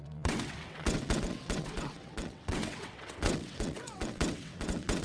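Rapid, overlapping military rifle gunfire from several weapons in a sustained exchange, starting about half a second in with many sharp shots in quick, irregular succession.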